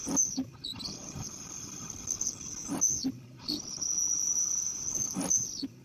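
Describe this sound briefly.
Aluminum spinning on a lathe being bored with a homemade cutting tool.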